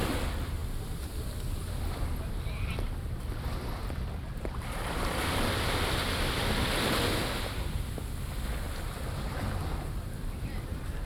榕堤, Tamsui Dist., New Taipei City - Next to the coast
Next to the coast, Tide, Tourist
14 March 2016, 15:55